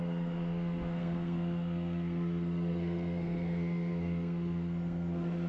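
Outboard motor driving a small aluminium boat along at a steady speed: an even, unchanging engine drone.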